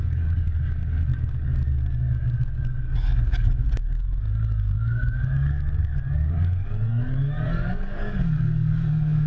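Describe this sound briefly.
Motorcycle engine heard from the handlebars.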